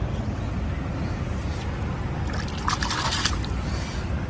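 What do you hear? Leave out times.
Water splashing and trickling as a smallmouth bass is released back into the river.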